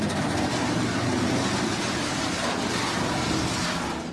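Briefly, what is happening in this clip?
Large one-piece stamped-steel floor pan being wrestled around by hand, its thin sheet metal scraping, flexing and rumbling loudly.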